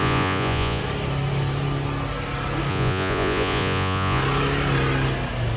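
Pickup truck engine running steadily, its pitch dropping slightly about five and a half seconds in.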